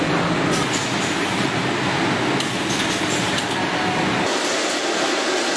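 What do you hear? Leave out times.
Steady running noise of packaging-line machinery, with no distinct strokes or rhythm.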